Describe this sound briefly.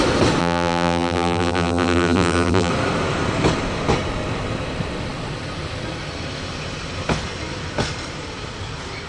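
JR Hokkaido 789 series 1000 electric express train rolling past, its wheels clacking over rail joints in quick pairs as each bogie crosses.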